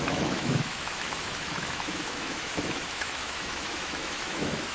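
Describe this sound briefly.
Steady rain falling, with low thunder rumbles.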